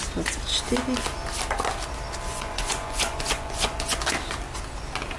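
A deck of tarot cards being shuffled by hand: a run of quick, irregular snaps and flicks of the cards.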